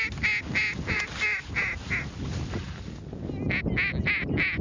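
Mallard hen quacks in an even series of about three a second: nine in a row, a pause of over a second, then five more. Steady wind rumbles on the microphone throughout.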